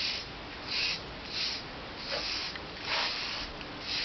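Hand wire brush scraping across fresh, still-soft cement mortar in short rasping strokes, about six of them, scoring a fine wood-grain texture into the surface.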